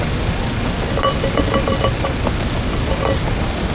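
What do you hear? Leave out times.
Guinea pig eating grapes out of a glass bowl: faint scattered ticks of chewing and shifting fruit, with two clinks against the glass bowl that ring on briefly.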